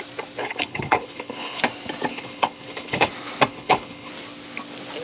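Stainless steel bolts clicking and tapping against a painted metal casting as they are fitted into its bolt holes by hand: about a dozen sharp, irregular metal clicks, the loudest about a second in and near the four-second mark.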